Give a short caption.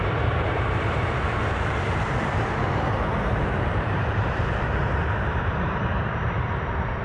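Airbus A320's twin jet engines during the landing rollout just after touchdown.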